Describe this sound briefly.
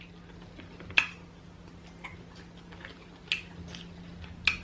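Close-miked mouth sounds of someone eating grilled mackerel with their fingers: scattered wet smacks and clicks of chewing, over a faint steady hum.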